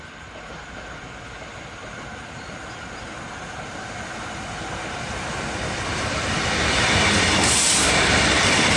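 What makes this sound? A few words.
freight train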